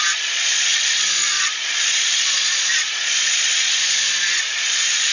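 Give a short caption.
Electric angle grinder with a sanding disc sanding carved wood: a hissing abrasive scour over a high motor whine that sags under load.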